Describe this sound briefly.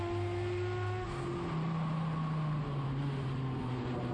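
Drag race car's engine heard from inside the cockpit, running at full throttle and pulling up through the gears.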